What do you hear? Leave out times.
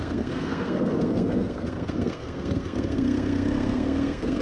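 Dirt bike engine running and revving as it is ridden, the pitch rising and falling with the throttle.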